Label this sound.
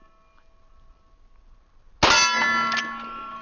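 rifle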